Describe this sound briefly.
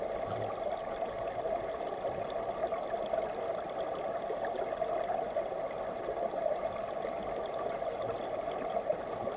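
Steady, muffled rushing of a clear river side channel's current, heard from a camera submerged in the stream.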